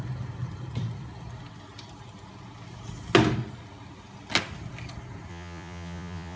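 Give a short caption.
Homemade magnet-motor machine running, its flywheel, crankshafts and magnet assemblies spinning, driven by a small electric motor: a steady low mechanical hum with scattered light clicks.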